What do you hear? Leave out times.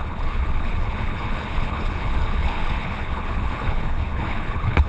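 Wind rushing over an action camera's microphone as a mountain bike rolls down a bumpy dirt and grass downhill track, with a steady rumble from the ground and a few sharp knocks from the bike.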